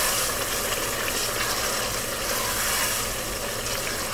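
Onion and tomato stew base sizzling and bubbling steadily in a pot, frying in oil with a splash of water added.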